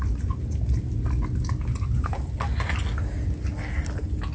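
A dog chewing and crunching food close to the microphone, with short irregular crunches and clicks.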